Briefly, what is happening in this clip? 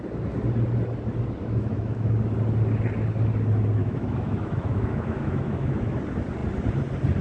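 Steady outdoor city noise: a low rumble, with wind on the microphone.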